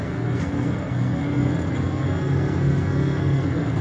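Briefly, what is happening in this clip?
Intercity coach bus under way, heard from inside the passenger cabin: steady engine hum and road noise.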